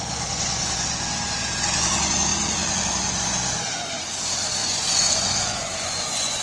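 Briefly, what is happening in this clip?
Large wheel loader's diesel engine running under load, a steady heavy rumble with a whine that wavers up and down in pitch.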